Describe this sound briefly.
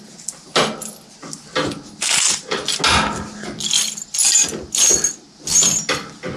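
Loose metal screws and nails clinking and rattling as a hand rummages through a pile of them, in irregular clusters of clatter.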